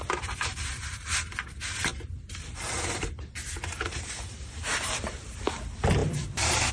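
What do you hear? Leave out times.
Handling noises of things being moved about and packed at a desk: paper and packaging rustling, scraping and light knocks.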